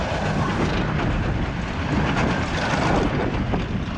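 Suspended looping roller coaster train rumbling and rattling along its steel track at speed, mixed with the rush of wind over an onboard microphone.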